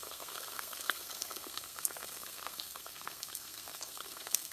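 Flour-and-egg-battered redfish fillet deep-frying in hot oil, just dropped in: a steady sizzle full of rapid small crackles and pops.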